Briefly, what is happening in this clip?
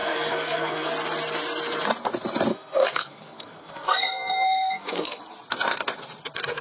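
Workshop metalworking on an old steel tank: a choppy run of scrapes, clinks and short stretches of tool noise.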